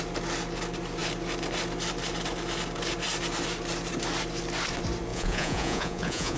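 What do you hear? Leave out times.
Scattered rustling and small clicks as shipping packaging and a snake bag are handled and opened, over a steady low hum.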